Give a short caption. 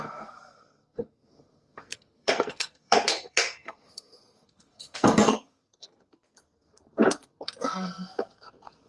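Socket ratchet clicking and steel tools clinking against the engine's crankcase as the connecting rod cap bolts of a seized Briggs & Stratton Intek engine are worked loose.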